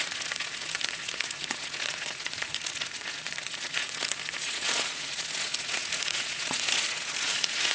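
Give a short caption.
Pork belly kimchi fried rice sizzling in a frying pan while it is stirred and turned with wooden spoons, with a few light knocks of the spoons.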